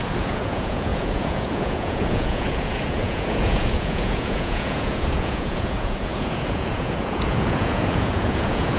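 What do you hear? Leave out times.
Ocean swell surging and breaking against a sandstone rock ledge, a steady wash of surf, with wind buffeting the microphone.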